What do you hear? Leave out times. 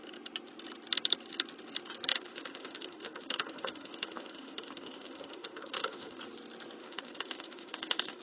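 Hand screwdriver tightening the four mounting screws of a CPU heatsink-and-fan cooler, with irregular small metal clicks and ticks over a steady low hum.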